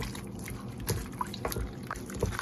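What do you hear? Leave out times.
A gloved hand squeezing and tossing raw pork chop pieces in ginger-scallion water in a ceramic bowl: irregular wet squelches and small clicks.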